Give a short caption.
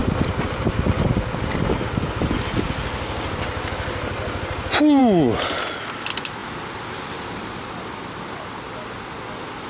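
Yamaha NMAX scooter ridden along with wind rushing over the microphone.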